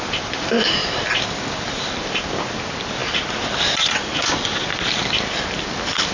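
A young child eating a boiled egg: faint mouth sounds as he licks his fingers, and a few small sharp clicks, the loudest about five and a half seconds in.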